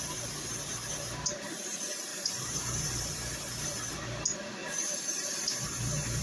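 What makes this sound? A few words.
airbrush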